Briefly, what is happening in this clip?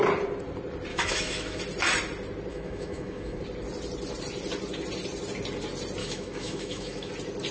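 Metal slotted ladle knocking against a metal cooking pot.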